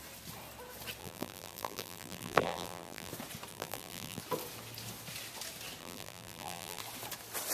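Hoofbeats of horses cantering past on a hard-surfaced lane: an uneven run of clops, with a loud strike about two seconds in and a close cluster of strikes near the end.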